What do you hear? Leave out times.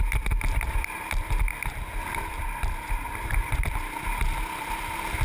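Honda CRF450X dirt bike's single-cylinder four-stroke engine running under way, heard through heavy wind buffeting on the camera microphone.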